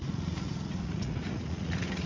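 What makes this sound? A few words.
dirt bike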